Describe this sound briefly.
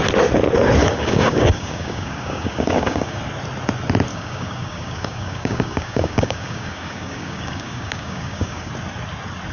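Steady rain falling, an even hiss.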